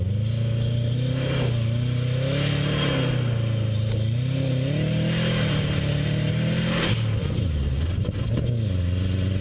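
Subaru WRX's turbocharged flat-four engine revving up and down as the car is driven hard on snow. The revs climb at the start, rise and fall, drop sharply about six and a half seconds in, then climb again near the end.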